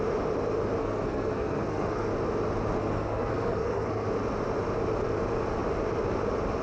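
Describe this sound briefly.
Steady wind rush and engine note of a BMW R1200RT boxer-twin motorcycle cruising at an even speed.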